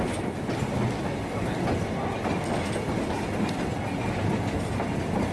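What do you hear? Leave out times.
Shay No. 11, a geared steam locomotive, working hard as it pulls the train away, heard from a passenger car behind it. It makes a loud, steady rush of exhaust and running gear, with a few sharp clicks from the wheels on the rails.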